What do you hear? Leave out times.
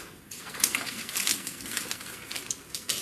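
A laptop's white protective plastic bag crinkling and rustling as it is handled, opened and the laptop pulled out, in irregular crackly bursts.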